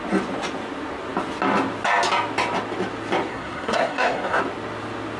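A small steel patch panel clinking and scraping against the edges of a cutout in a steel motorcycle petrol tank as it is worked into place by hand. It is a tight fit. There are several short metallic clicks and scrapes, the loudest cluster about one and a half to two and a half seconds in.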